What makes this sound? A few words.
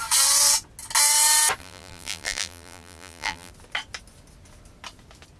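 drill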